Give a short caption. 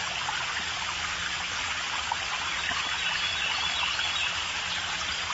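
Steady rushing of river water, with a few small splashes and some faint high chirps now and then.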